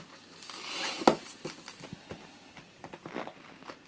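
Cardboard box sleeve sliding off a plastic packaging tray with a short rustle, a sharp click about a second in, then light taps and clicks as hands handle the box.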